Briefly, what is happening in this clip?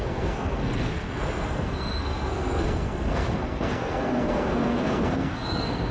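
Hong Kong double-decker tram running on its street track, heard from the upper deck.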